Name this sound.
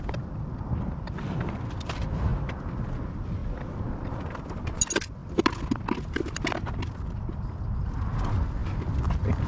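hardware handling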